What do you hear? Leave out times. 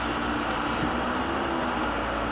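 Old Case backhoe's engine running steadily with an even drone.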